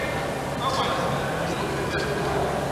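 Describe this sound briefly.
Background voices of people talking in a large gymnasium hall.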